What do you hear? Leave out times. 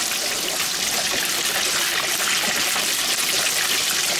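Hot oil in a pot deep-frying battered pieces of meat: a loud, steady sizzle and bubbling.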